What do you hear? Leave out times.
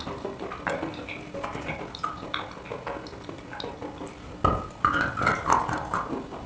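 Close-miked biting and chewing of a block of eating chalk: a wet crunch.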